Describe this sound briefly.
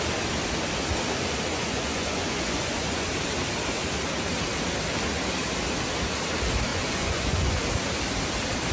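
Steady rushing roar of a tall waterfall plunging into its pool, with a few brief low rumbles now and then.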